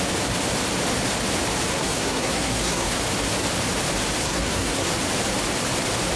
Soundscapes > Nature
First plunge pool at the Loup of Fintry, very strong and wide waterfall. Recorded in ORTF using Line Audio CM4's.
falls, field-recording, nature, river, stream, water, waterfall, waterfalls